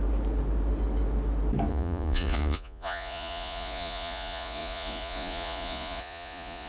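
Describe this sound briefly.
Electric hand mixer running steadily, its beaters creaming butter for pound cake batter in a glass bowl.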